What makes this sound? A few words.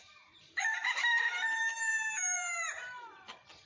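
chicken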